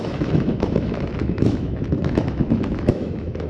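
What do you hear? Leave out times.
Fireworks going off up close in rapid succession.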